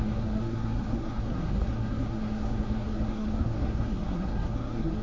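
A steady low hum with a faint hiss, unchanging throughout, with no distinct strokes or knocks.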